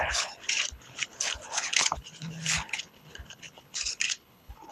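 Trading cards being flipped through by hand: a string of soft, irregular card slides and snaps as each card is moved from the front of the stack to the back.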